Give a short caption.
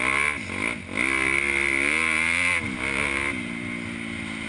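Honda CRF250 single-cylinder four-stroke motocross engine with a Yoshimura exhaust, revving up and dropping back again and again as the bike is accelerated, shifted and braked around the track. Heard close up from a helmet-mounted camera.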